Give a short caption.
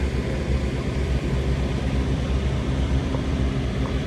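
Vehicle engines running at a steady low drone, with no revving or change in pitch.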